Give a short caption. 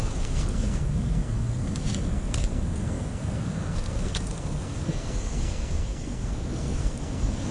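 Wind buffeting the microphone, a steady low rumble that flickers in strength, with a few faint clicks from handling the landing net and fish.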